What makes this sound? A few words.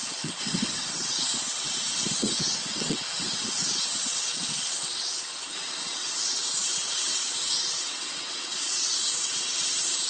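train air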